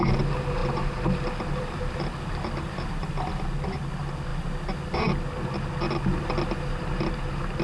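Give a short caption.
Water rushing along the hull of a small sailboat under sail, with wind on the microphone and a few sharp knocks from the boat.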